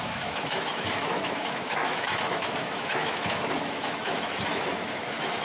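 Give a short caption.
High-speed side-seal shrink-wrap packaging machine running, its conveyors and sealing mechanism making a steady mechanical clatter.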